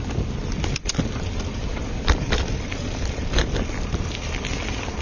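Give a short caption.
Mountain bike coasting down a steep concrete street with the brakes held.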